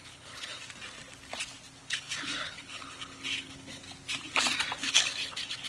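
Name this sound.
ribbon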